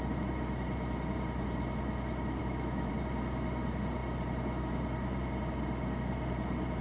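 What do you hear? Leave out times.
Kubota DC-70 combine harvester's diesel engine running at a steady speed, an even drone with a constant whine over it.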